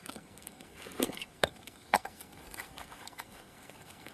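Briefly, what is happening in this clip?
Hatchet chopping firewood on a log chopping block.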